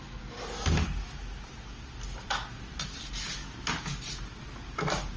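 Plastic meal-tray lids being handled and lifted off a plastic tray: a few separate clicks and knocks, the loudest about half a second in.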